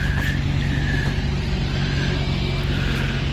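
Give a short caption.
An engine running steadily at an even, low hum.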